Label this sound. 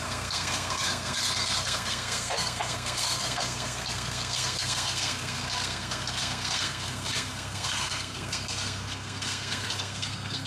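tractor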